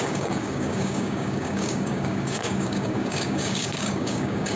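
Scissors snipping through a yellow craft sheet while cutting out a heart shape: a few separate crisp snips at uneven gaps, over a steady low hum.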